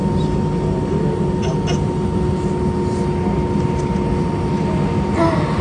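Steady cabin noise of an Airbus A319 taxiing, heard from a window seat over the wing: an even low rumble of the jet engines with a thin steady whine above it.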